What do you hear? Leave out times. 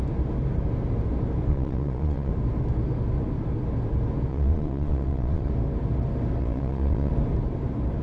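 Truck engine and tyre noise heard from inside the cab while cruising on a highway: a steady low drone.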